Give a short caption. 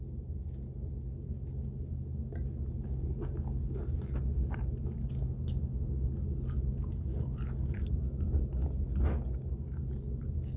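Close-miked eating sounds.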